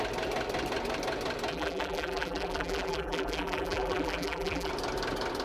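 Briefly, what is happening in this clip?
Old two-cylinder marine diesel with a heavy flywheel starting.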